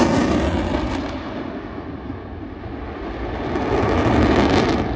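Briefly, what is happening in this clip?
Lockheed Martin F-22 Raptor's twin Pratt & Whitney F119 jet engines roaring on a low airshow pass.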